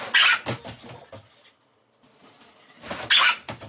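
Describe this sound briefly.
Dogs barking in single sharp barks.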